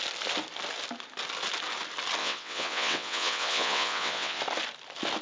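Thin clear plastic bag crinkling and rustling in a dense run of small crackles as printed papers are handled and pulled out of it; it stops just before the end.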